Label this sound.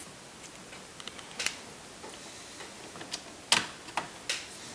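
screwdriver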